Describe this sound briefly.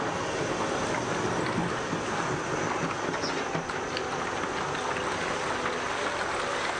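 Heavy diesel machinery, a Cat 245B excavator and a rock crusher, running together in a loud, steady mechanical din with several steady engine tones.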